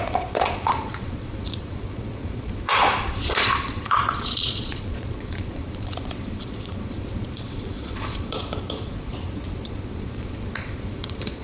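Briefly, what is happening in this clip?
Small plastic containers being handled and opened by hand.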